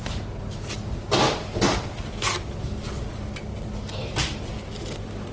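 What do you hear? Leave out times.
Light handling noises on a paper-lined baking tray: a few short knocks and rustles of kitchen paper as fried doughnuts are picked at and moved.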